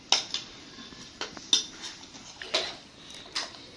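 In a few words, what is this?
cutlery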